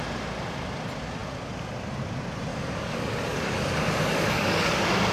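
Articulated lorry's diesel engine running as it pulls round a roundabout and passes close by, with tyre and road noise, growing louder from about two and a half seconds in.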